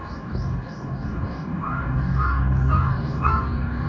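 A crow cawing four times, about two caws a second, the last one loudest, after a small bird's quick run of high chirps.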